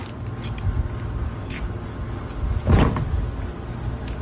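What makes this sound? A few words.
cordless ratchet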